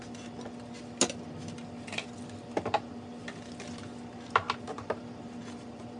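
Glass candle jars and their metal lids being handled and set down: scattered sharp clicks, clinks and knocks, the loudest about half a second in and a cluster near the middle, over a faint steady hum.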